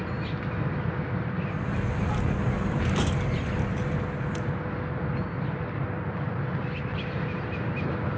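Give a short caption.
Outdoor ambience.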